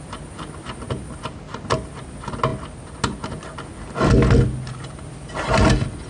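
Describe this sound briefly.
Scattered clicks, taps and knocks of hands handling an ATX power supply's metal case and small plastic parts on a workbench.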